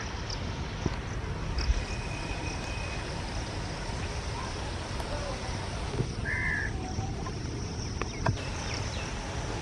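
Rural outdoor ambience: a steady high insect chorus, with a bird calling briefly twice.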